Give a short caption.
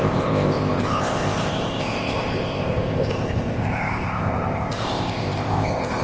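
Badminton doubles rally in a large echoing indoor hall: rackets strike the shuttlecock again and again, with short high squeaks of court shoes, background voices from players around the hall, and a steady low hum.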